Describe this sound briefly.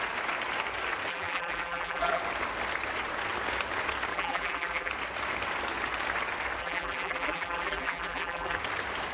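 A large audience applauding, with the choir on stage clapping along.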